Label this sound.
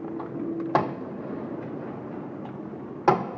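knocking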